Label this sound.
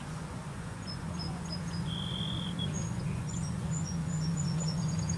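birds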